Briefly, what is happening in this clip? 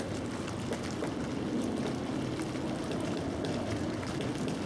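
Pileated woodpecker pecking and chipping at tree bark.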